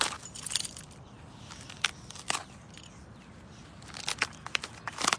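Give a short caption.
A dog chewing and tearing at a splintered dry branch.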